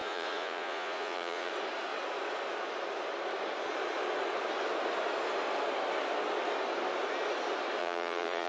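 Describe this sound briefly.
Steady noise of a large stadium crowd.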